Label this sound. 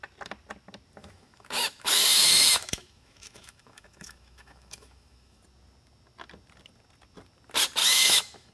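power drill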